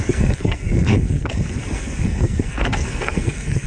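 Mountain bike rolling down a rough, rocky dirt trail: tyres crunching over dirt and stones with many small rattles and knocks from the bike, and wind buffeting the microphone.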